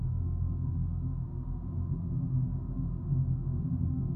Vilnius, Lithuania, lifts base
Liepkalnis' winters skiing base. Geophone on lift's base
Vilniaus apskritis, Lietuva, 17 October 2020, ~14:00